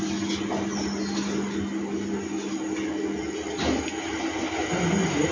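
A steady low mechanical hum holding two tones. The lower tone drops out about three and a half seconds in, at a single knock, and the rest is rougher.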